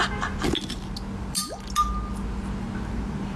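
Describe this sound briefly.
A metal spoon knocking and clinking inside a glass vase of freshly frozen blue-dyed water.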